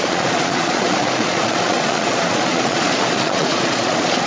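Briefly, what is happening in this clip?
Small waterfall pouring into a rock pool: a steady rush of water, with a few faint clicks over it.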